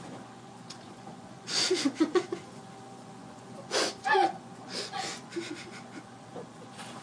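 Short breathy non-word vocal sounds, like gasps or a whimpering 'mm', about one and a half seconds in and again, longer and wavering, about three and a half seconds in, with quiet room tone between.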